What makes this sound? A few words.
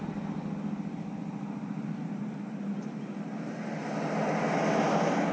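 engine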